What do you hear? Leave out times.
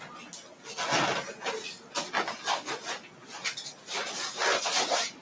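Zipper on a wheelchair's vinyl-covered seat pad being pulled shut from underneath the seat, in a series of short, noisy strokes.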